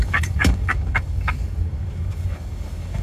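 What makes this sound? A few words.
laughter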